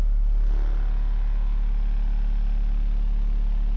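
A car audio system's subwoofers play a loud, steady low bass note, with a rattling noise on top from about a second in.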